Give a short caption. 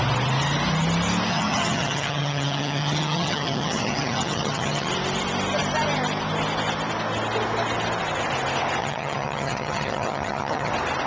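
Street traffic noise with a motor vehicle accelerating past.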